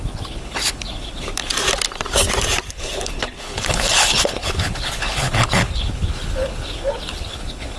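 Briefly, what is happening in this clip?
Outdoor ambience: small birds chirping now and then over a steady low wind rumble on the microphone.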